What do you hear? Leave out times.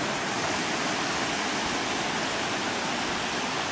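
Steady, even rushing noise with no distinct gull calls.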